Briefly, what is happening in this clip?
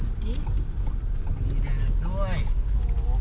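Steady low road and engine rumble inside the cabin of a moving Ford Grand Tourneo Connect van, with quiet voices now and then.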